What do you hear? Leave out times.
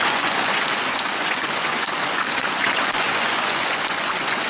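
Rain falling on the cover of a balcony-railing succulent house.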